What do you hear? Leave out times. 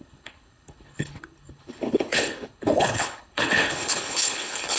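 Kitchen handling sounds from a plastic yogurt tub.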